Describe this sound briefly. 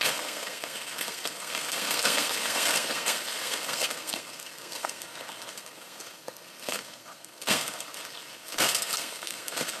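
Foliage rustling and stems and twigs snapping as a person picks from a dense thicket of shrubs and vines by hand: a dozen or so sharp snaps spread through.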